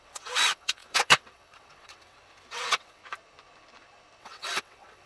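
Cordless drill-driver run in several short bursts, driving the housing screws of a corded screwdriver back in. There is a cluster of sharp clicks and knocks about a second in.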